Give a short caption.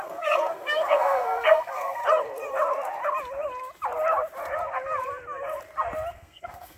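A pack of hounds baying together in overlapping, wavering howls as they run, in full cry on a track.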